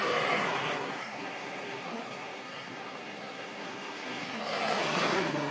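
Motor vehicles passing, the engine noise swelling and fading twice: once at the start and again about four and a half seconds in.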